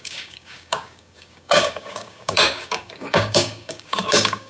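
Hard objects being handled on a workbench: about six sharp knocks and clicks, the loudest about two seconds in.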